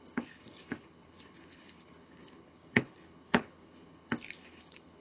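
Marinated chicken thigh pieces being pushed around a ceramic plate by hand: soft wet squishes and about six sharp clicks against the plate.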